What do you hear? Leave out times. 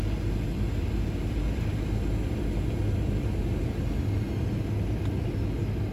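Cabin noise in a Boeing 737-900ER on short final and over the runway: a steady low rumble of the CFM56-7B turbofan engines and airflow, heard from a window seat just ahead of the engine.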